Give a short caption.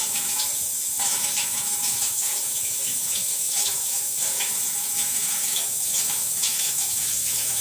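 Steady stream of tap water pouring into a stainless steel basin, splashing over hands that rub and rinse an eel under the flow.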